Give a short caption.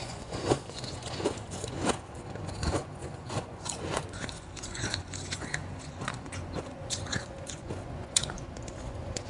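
Close-miked crunching and chewing of crushed and powdery molded ice taken in big bites, along with a wooden spoon digging into the ice in the bowl.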